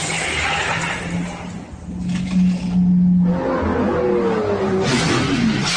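Car engine revving: a steady held note that grows louder and cuts off about three and a half seconds in, followed by falling whines as the revs drop.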